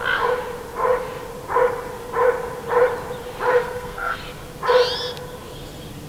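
An animal calling over and over at a steady pace, about three calls every two seconds, each one short.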